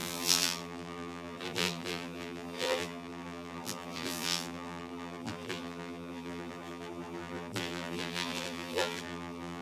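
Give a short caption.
Wood and charcoal pellets rattling and shifting in a pellet smoker's hopper as they are stirred together by hand, in several short rustles. Under them runs the steady low hum of the switched-on smoker, its auger running.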